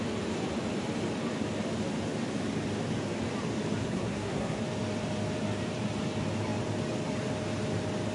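Steady hiss of steam escaping from a standing Nilgiri Mountain Railway steam locomotive, with a faint thin steady tone joining about halfway through.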